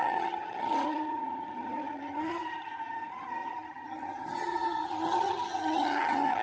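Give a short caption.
Chevrolet Camaro spinning donuts: the engine revs up and down in waves while the rear tyres squeal steadily on the pavement.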